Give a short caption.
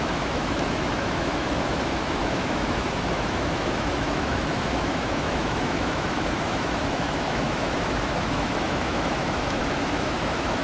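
Steady rush of river water running over rocks and small ledges in shallow rapids at low water.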